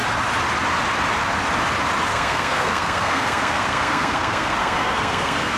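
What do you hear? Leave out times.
Airbus A380 on final approach with gear down.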